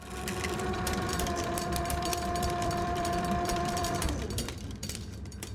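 Motor of a flatbed film editing table running a reel of film: a steady whine with rapid clicking and clatter, which stops a little over four seconds in and leaves fainter clicks and a low hum.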